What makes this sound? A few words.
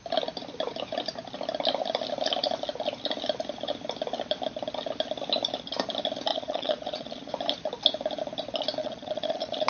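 dab rig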